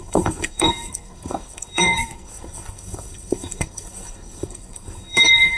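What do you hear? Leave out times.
Pestle pounding dried red chillies into a paste in a metal mortar: irregular knocks and clinks, many with a short metallic ring.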